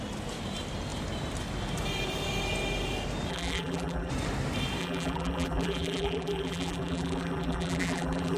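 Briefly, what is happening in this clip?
Steady road-traffic noise with repeated vehicle horn toots and the voices of people talking in the background.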